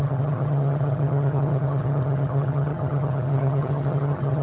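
Steady low hum with a faint even hiss: the room's background noise, with no other sound standing out.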